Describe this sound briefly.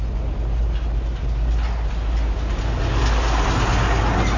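A D1 diesel multiple unit approaching along the track.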